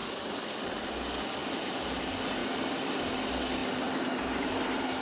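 Electric stand mixer running with its wire whisk, beating flour into a butter, oil and sugar dough: a steady motor whir. A low steady hum comes in about two seconds in.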